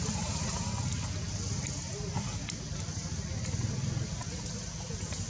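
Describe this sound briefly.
Steady outdoor background: a low rumble and a high hiss, with a few scattered faint clicks.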